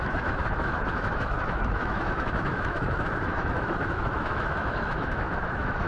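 Steady city background noise, an even hiss with a low rumble, picked up by a fixed rooftop camera's microphone over the night-time city.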